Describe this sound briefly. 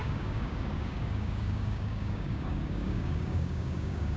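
Street traffic.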